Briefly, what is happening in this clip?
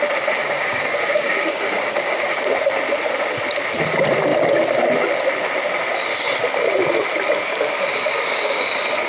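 Scuba diving underwater: a diver breathing through a regulator, short hisses of inhalation and gurgling rushes of exhaled bubbles.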